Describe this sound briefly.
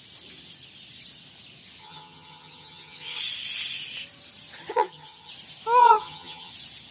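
Two short animal calls.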